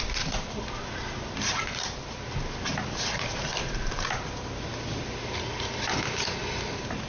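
Tarot cards being slid and flicked past one another in the hands, giving short crisp card-on-card snaps in small clusters, with a pause of a couple of seconds before the last cluster.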